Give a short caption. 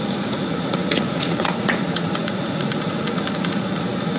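A few light taps and clicks over a faint steady hiss.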